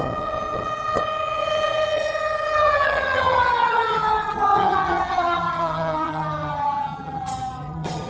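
Siren sounding a steady tone that swells in loudness, then winds down in a long, steadily falling pitch. A couple of sharp ticks come early, and drum beats start near the end.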